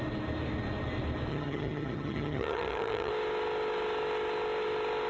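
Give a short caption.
Loud train rumble.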